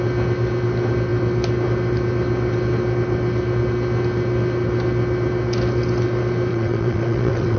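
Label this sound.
rat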